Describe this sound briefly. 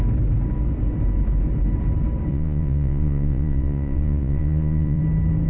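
Jet airliner's engines, heard from inside the cabin, spooling up to takeoff thrust.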